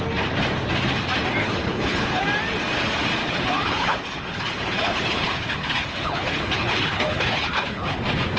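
Big Thunder Mountain mine-train roller coaster running along its track, a steady loud rattle and rumble of the train, with riders' voices and short cries now and then.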